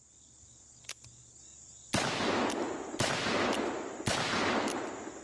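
Four shots from a .44-40 revolver, a replica Remington New Model Army cartridge conversion, firing black-powder cartridges about one a second. Each shot is followed about half a second later by a fainter second report, and there is a light click about half a second in, before the first shot.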